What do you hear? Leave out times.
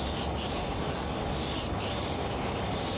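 Aerosol spray paint can hissing in many short bursts as it is sprayed onto a steel freight car, over a steady low hum.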